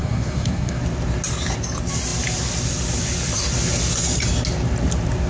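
Metal spoon mixing barley bibimbap in a stainless steel bowl: soft squishing and scraping of rice and greens, with a few sharp clinks of the spoon against the bowl, the loudest about one and a half seconds in. A low steady hum runs underneath.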